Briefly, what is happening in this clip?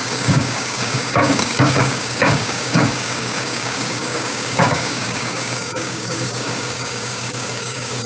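Kitchen tap running steadily into a metal cooking pot in a stainless steel sink.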